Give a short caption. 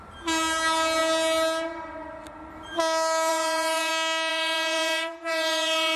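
Electric freight locomotive's horn.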